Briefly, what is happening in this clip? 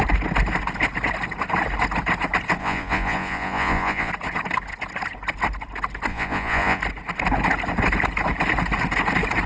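Water rushing and slapping against a sailboat's bow, with wind on the microphone, sped up fourfold so it comes out as a fluctuating hiss and rumble.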